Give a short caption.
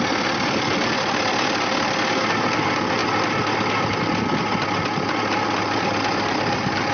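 Small steam road engine running steadily along a paved lane, a continuous mechanical running sound with the noise of its wheels on the road.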